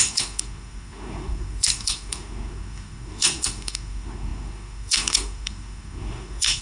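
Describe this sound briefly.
Steel shackle of a dial combination padlock tugged against its locked latch.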